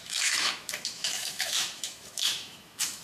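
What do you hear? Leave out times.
Biting into a lettuce wrap of grilled pork belly and chewing it close to the microphone.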